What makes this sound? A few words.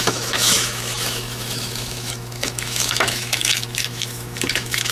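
masking tape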